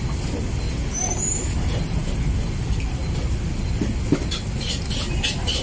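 Steady low rumble of street traffic. About four and a half seconds in, a quick run of short, even clicks starts, about three a second.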